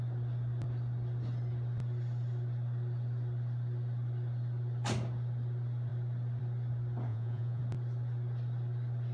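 A steady low hum that does not change in level, with one short click about four and a half seconds in.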